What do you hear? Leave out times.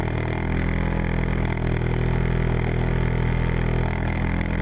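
Motor and propeller of a model aircraft running close to the camera, its pitch and loudness shifting with the throttle.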